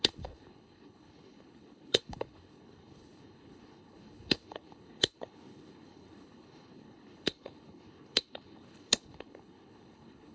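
Antler pressure flaker pushing flakes off the edge of a stone point: a series of about seven sharp clicks, irregularly spaced a second or two apart, each a small flake snapping free.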